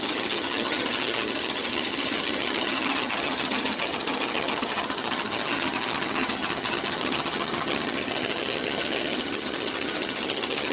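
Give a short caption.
Geared chaff cutter running and chopping green fodder.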